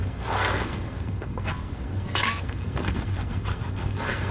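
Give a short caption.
Wood campfire crackling with scattered pops and clinks over a low, steady wind rumble.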